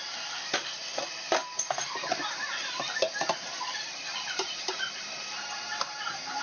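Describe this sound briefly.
Kitchen faucet running into a stainless steel sink, with dishes and a wire sink grid clinking and rattling in many sharp knocks.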